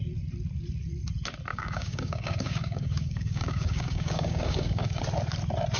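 Dry leaf litter crackling and rustling underfoot, with scattered light clicks, over a steady low rumble.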